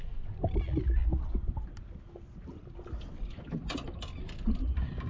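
Low rumble of wind on the microphone aboard a small fishing boat, with scattered knocks and clicks of gear being handled, a cluster of them about three and a half seconds in.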